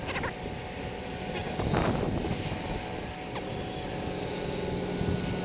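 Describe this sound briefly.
Heavy vehicle engine running steadily.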